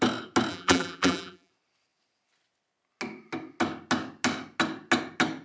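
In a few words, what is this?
tapping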